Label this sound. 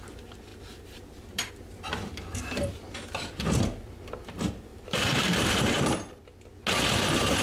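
power saw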